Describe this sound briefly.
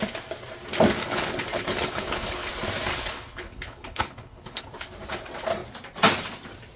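Crushed malt poured from a plastic bag into a brewing vessel of mash water.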